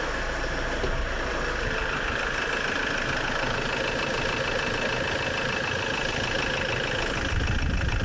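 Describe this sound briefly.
Kia Sorento's 2.5-litre D4CB four-cylinder turbodiesel idling steadily, freshly fitted with new timing chains and hydraulic lash adjusters and running well.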